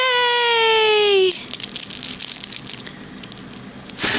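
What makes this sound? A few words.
cry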